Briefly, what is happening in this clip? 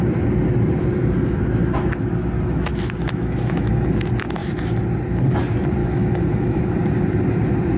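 Taiwan Railway R100-class diesel-electric locomotive R130 running while shunting: a steady low engine rumble with a constant hum.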